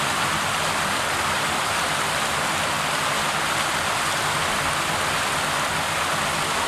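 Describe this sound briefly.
Fast mountain river rushing over rocks in white-water rapids: a steady, even rush of water.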